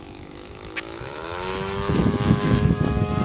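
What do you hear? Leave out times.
Great Planes U Can Do 3D .46 RC model airplane's engine and propeller in flight.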